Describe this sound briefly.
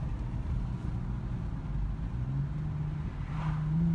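BMW 5 Series sedan's engine accelerating under load over a heavy low road rumble.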